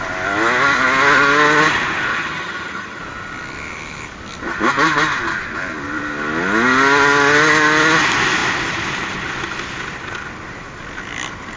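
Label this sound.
racing engine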